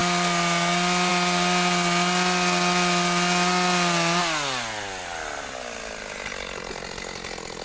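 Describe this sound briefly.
Stihl two-stroke chainsaw running at full throttle.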